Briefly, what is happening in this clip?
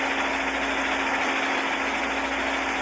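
Motorboat engine running steadily under way.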